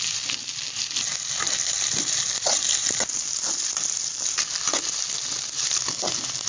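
Diced capsicum and sliced onions sizzling in hot oil in a metal pan, just after the capsicum goes in. A metal spoon stirs them, scraping and clinking against the pan again and again.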